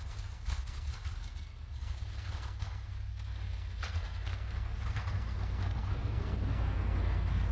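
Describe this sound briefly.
Snowplow truck approaching and passing close, its engine a deep rumble that grows louder as it nears.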